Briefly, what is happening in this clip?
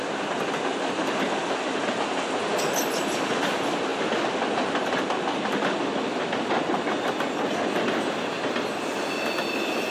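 Multilevel autorack cars of a freight train rolling past: a steady rumble of steel wheels on rail.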